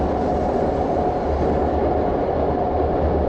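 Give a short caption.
Diesel train running along the track: a steady rolling rumble of wheels on rail, with occasional clicks from the track.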